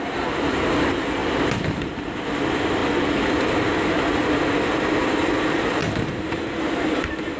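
Aerial firework shells bursting: three sharp bangs, one about one and a half seconds in, the loudest about five and a half seconds in and another just after, over a steady background din.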